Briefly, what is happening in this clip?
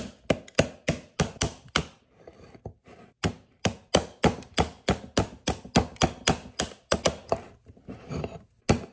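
Knife chopping on a cutting board: a few short runs of strokes.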